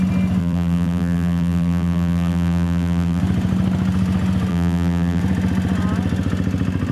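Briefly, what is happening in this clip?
Small engine of a ride-on scale diesel switcher locomotive running steadily as the train passes close by.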